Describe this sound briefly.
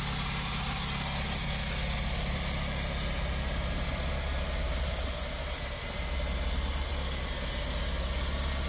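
1971 Fiat 500L's 479cc air-cooled twin-cylinder engine idling steadily.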